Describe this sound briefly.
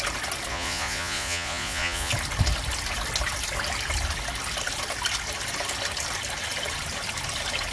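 Water trickling steadily into a koi pond, with a few low bumps along the way.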